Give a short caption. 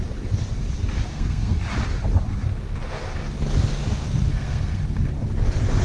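Wind buffeting an action camera's microphone during a downhill ski run, a constant low rumble, with skis hissing and scraping over packed, groomed snow in repeated swells as the skier turns.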